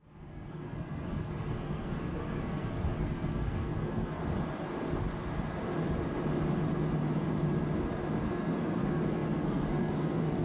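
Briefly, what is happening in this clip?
Kintetsu 23000 series Ise-Shima Liner electric train standing at the platform.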